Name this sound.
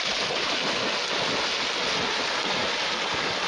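dog splashing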